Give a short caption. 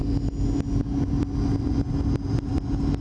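Airliner cabin noise on descent: a steady rumble of engines and airflow with a constant low drone and a faint high whine running through it.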